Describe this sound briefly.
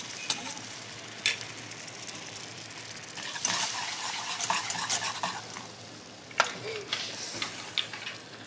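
Caramelized sugar and melting butter sizzling and bubbling in a pan, being stirred.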